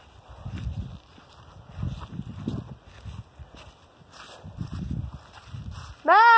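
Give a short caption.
Walking footsteps and phone-handling rustle.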